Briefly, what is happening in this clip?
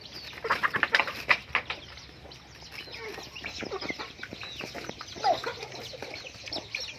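A flock of young chickens clucking and calling.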